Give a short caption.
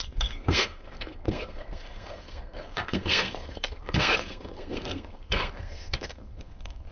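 Spoons clinking and scraping against plates and bowls in irregular sharp clicks, with a few longer scrapes, mixed with crunchy chewing of dry chicken chatpate, a puffed-rice snack, close to the microphone.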